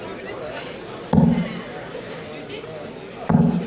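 Steel-tip darts striking a bristle dartboard: two sharp thuds about two seconds apart, over a faint background murmur.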